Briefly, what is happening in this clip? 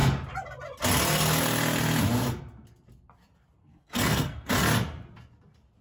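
Cordless drill driving screws through a sheet of corrugated tin roofing into wooden framing.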